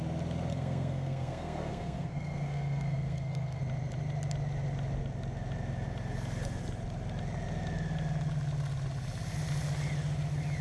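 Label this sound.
trike engine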